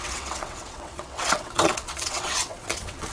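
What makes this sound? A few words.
card packaging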